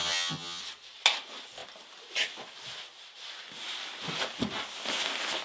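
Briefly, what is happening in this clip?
Keys, a door and clothing being handled.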